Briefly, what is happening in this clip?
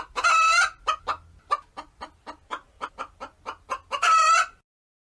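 A hen clucking.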